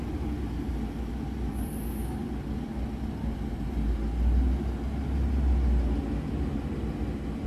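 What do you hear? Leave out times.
Steady low rumble of distant traffic.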